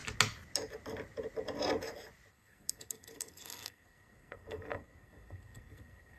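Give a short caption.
Small brass blowtorch valve parts handled and fitted by hand.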